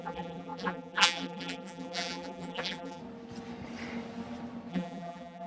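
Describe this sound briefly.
A few light clicks and taps at irregular intervals.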